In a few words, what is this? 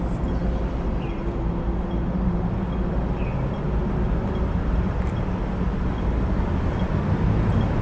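traffic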